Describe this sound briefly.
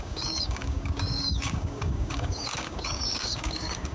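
Pigeons pecking grain from a plastic feeder: a quick, uneven patter of sharp clicks.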